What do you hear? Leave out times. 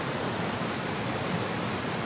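Mountain stream rushing and splashing over rocks, a steady wash of water noise.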